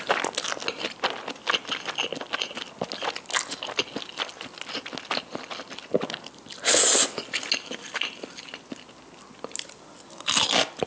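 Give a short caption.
Close-miked eating.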